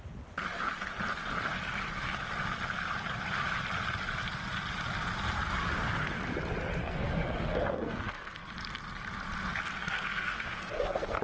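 Water rushing past a camera running underwater along a moving sailboat's hull: a loud, steady hiss that starts abruptly about half a second in and drops away suddenly near the end.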